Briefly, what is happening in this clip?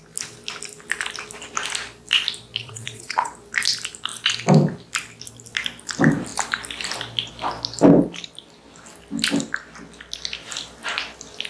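Wet, squishy smacks and squelches of mashed tropical fruit pulp being rubbed and pressed over bare skin by hand during a massage, coming as an irregular string of short sounds.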